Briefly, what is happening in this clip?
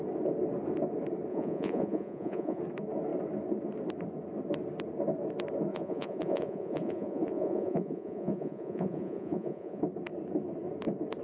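Inside an Amtrak passenger coach on the move: the train's steady rumble, with many sharp clicks and clacks from the wheels on the rails.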